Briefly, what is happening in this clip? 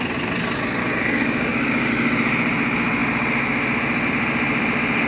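Heavy diesel engine running steadily as the milk tanker truck labours in deep mud.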